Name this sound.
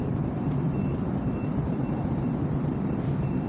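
machinery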